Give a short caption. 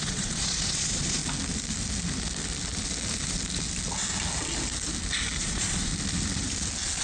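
Chicken wings sizzling and crackling steadily in a wire grill basket over hot charcoal, with an occasional sharp click of metal tongs against the grate.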